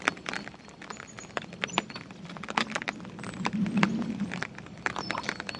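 Carp feeding at the surface on floating bread: irregular wet smacking pops several times a second as their mouths suck at the water, with a longer, louder low slurp about three and a half seconds in as one takes a piece.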